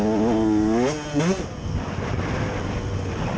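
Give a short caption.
Motocross dirt bike engine at race pace, heard from the rider's helmet with wind rushing over the microphone.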